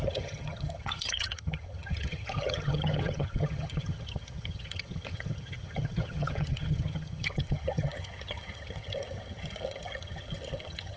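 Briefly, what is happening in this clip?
Muffled underwater water movement, a low, uneven sloshing and gurgling heard from below the surface.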